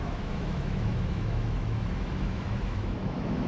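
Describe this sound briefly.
Steady low rumble of a car driving in city traffic.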